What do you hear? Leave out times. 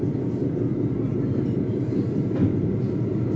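Stadler FLIRT passenger train under way, heard from inside the carriage: a steady low rumble and hum of running noise.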